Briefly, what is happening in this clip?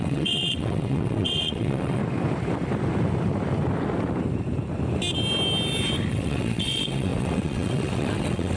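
Steady wind rush and motorcycle engine noise while riding along a road. Short horn beeps cut through.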